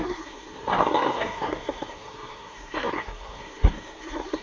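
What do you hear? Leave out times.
Electric hand mixer running steadily as it beats cookie dough in a plastic bowl, its hum wavering slightly in pitch under the load, with several short knocks over it.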